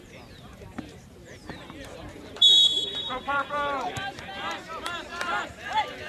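Referee's whistle: one short, shrill blast about two and a half seconds in, signalling the restart of play. Shouting voices from players and spectators follow.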